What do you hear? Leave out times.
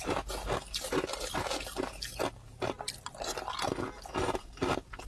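Hard ice cubes crunched between the teeth close to the microphone.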